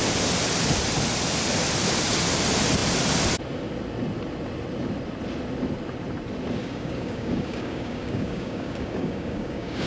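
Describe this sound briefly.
Hurricane eyewall wind with driving rain: a loud, constant rush of noise, the wind buffeting the microphone.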